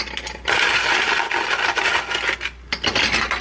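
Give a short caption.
Repeated light clinks against a glass mug as grapefruit-honey black tea concentrate is mixed into strongly brewed Earl Grey.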